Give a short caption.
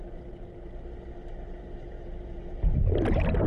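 Heard underwater through a head-mounted GoPro housing.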